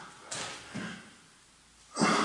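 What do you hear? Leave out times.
A man breathing hard from exertion during a high-intensity bodyweight workout.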